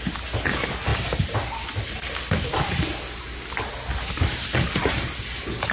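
Whole red potatoes dropped by hand into a large pot of hot seafood-boil broth, making scattered plops and splashes over a steady hiss. A louder cluster of splashes and knocks comes near the end.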